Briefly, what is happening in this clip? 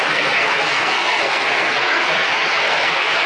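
Rushing water of a forest stream's small waterfalls and cascades.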